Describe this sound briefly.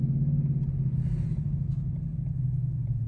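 Ford Mustang GT's V8 running at low revs, a deep steady rumble whose pitch slides down a little as the level eases off.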